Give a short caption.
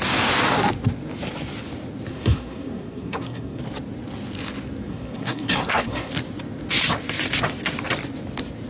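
Paper handling, likely the pages of a book being turned and leafed through.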